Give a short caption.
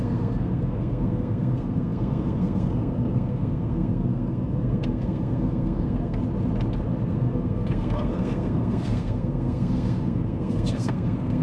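Steady engine and tyre noise from inside a moving car on the road, with some talk or laughter in the cabin now and then.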